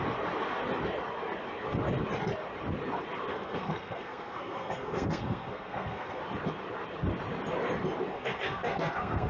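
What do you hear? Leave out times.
Moving Indian Railways express train heard from an open coach door: a steady rumble of the coaches with the wheels clicking irregularly over rail joints.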